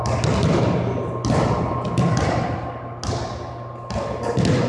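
Basketball thudding on a hardwood gym floor, several irregular bounces and knocks that echo in the large hall.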